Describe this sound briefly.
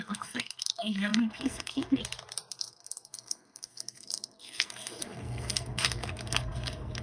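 Paper and card rustling and crinkling as hands handle a handmade junk journal and its paper inserts, with many small taps and clicks.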